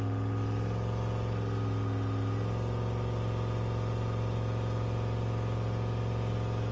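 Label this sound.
car engine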